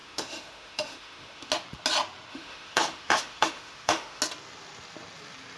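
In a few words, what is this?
frying pan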